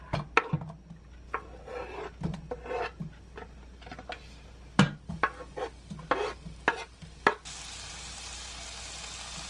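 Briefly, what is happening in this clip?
Onion, bacon and minced garlic stir-fried in olive oil in a nonstick frying pan with a spatula. It opens with a run of sharp taps and clicks.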